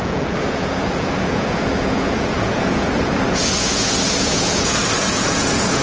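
New York City subway train running through the station, its rumble slowly growing louder. A sudden loud hiss joins about three and a half seconds in.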